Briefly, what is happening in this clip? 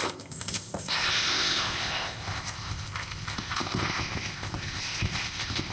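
Rubber-gloved hands squeezing and rubbing crunchy, gritty cleaning powder, a continuous crackle.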